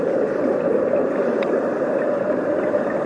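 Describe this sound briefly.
Steady muffled underwater rumble and hiss picked up by a camera held under water in a pool.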